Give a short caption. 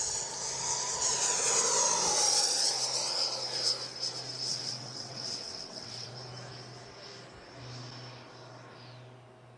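The Schubeler 120 mm electric ducted fan of a Sebart Avanti XS RC jet, whining high in flight.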